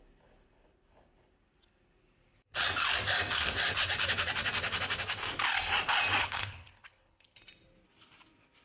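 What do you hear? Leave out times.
Hand rubbing on an abrasive surface with quick back-and-forth strokes, like hand sanding.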